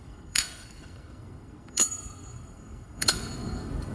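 Flip-top metal lighter lid being flicked open and snapped shut: three sharp metallic clinks, each with a brief bright ringing, a little over a second apart.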